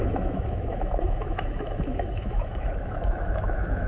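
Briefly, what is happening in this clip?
Underwater sound picked up by a submerged GoPro: a steady watery rumble with scattered sharp clicks and crackles.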